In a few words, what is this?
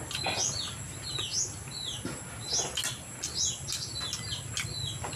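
bird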